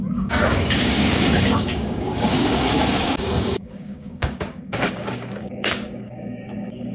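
Tap water running into a sink for about three seconds, stopping abruptly, followed by a few sharp clicks of handling.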